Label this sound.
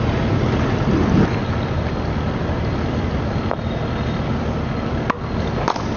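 bat hitting ball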